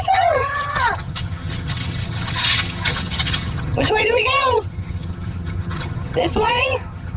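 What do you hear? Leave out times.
A toddler babbling in high-pitched bursts of wordless, rising-and-falling vocal sounds.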